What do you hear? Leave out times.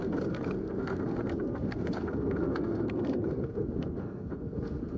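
Mountain bike ridden fast down a loose dirt and rock trail: a steady rush of tyre noise and wind on the microphone, with the bike rattling in constant clicks and knocks over the rough ground.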